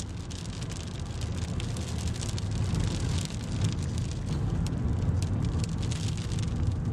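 Heavy rain pelting a moving car's windscreen and roof, many sharp ticks of drops striking the glass, over the steady low rumble of the car driving in the storm. The ticks thin out near the end.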